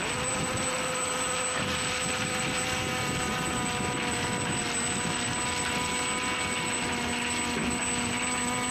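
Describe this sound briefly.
Ballast train's plough wagon dragging its blade through freshly dropped ballast as the train rolls slowly past: a steady scraping, grinding rumble of stone and wheels.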